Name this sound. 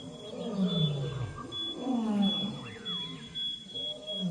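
animal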